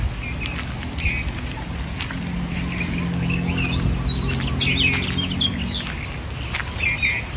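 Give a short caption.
Small birds chirping and singing on and off over a low outdoor rumble, with footsteps and scattered clicks as someone walks along a nursery path.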